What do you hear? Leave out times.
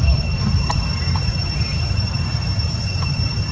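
Steady, high-pitched insect drone holding two constant tones, over a low steady rumble.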